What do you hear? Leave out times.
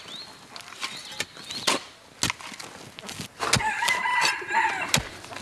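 Hoe and shovel blades striking and scraping into dry soil in a run of sharp knocks.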